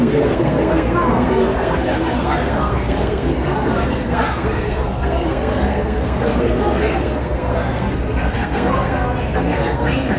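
Steady chatter of many diners talking at once in a crowded restaurant dining room, with overlapping conversations and no single voice standing out.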